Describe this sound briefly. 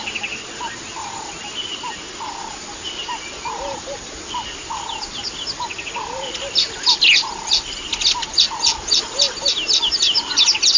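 Several wild birds calling in the bush.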